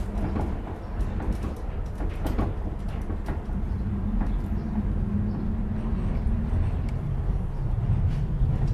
Bern, Marzilibahn
Marzilibahn von Bundeshaus ins Marziliquartier an der Aare, Gewichtsseilbahn, Billettbezug am Schalter